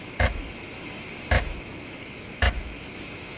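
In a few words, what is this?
clock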